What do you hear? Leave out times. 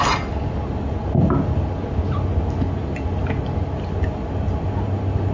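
Clear plastic tomato packaging crinkling and crackling as it is handled and opened, in two spells.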